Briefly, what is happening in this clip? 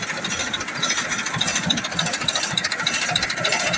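Massey Ferguson 265 tractor's four-cylinder diesel engine idling with a steady, rapid clatter.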